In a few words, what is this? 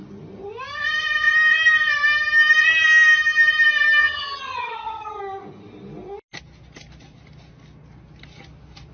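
cat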